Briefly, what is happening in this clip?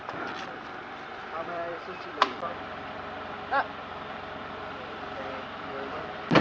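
Motorcycles idling with a low steady hum under faint talk.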